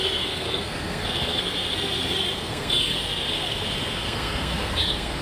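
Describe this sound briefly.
Road traffic hissing steadily on a rain-wet road. Several short horn honks cut through it.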